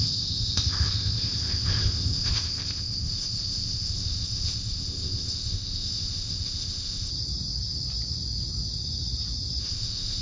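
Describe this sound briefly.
Outdoor garden ambience: a steady, high, pulsing insect chorus.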